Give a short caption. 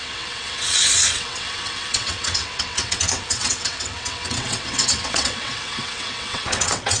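K'nex ball machine running.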